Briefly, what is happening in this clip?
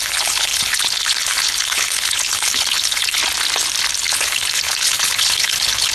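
Small whole fish frying in hot oil in a metal wok: a steady sizzle full of small pops and crackles.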